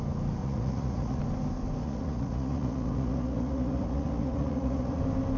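Suburban's 8.1-litre gasoline V8 at wide-open throttle, accelerating hard, heard from inside the cabin: a steady engine drone that climbs slowly in pitch as the revs rise.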